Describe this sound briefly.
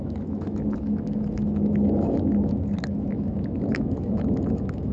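Cats eating close to the microphone: many quick crunching and chewing clicks.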